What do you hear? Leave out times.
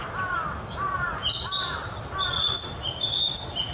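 Male narcissus flycatcher singing in short, high, repeated phrases.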